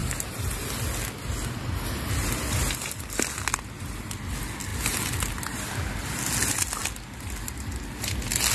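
Footsteps through tall grass and soft, waterlogged mud, the grass stems rustling and crunching underfoot.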